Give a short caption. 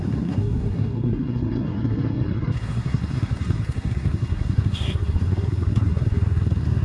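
Motorcycle engine running under way on a dirt track.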